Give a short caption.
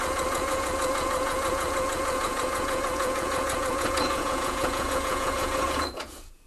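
Electric sewing machine stitching through layered cotton fabric.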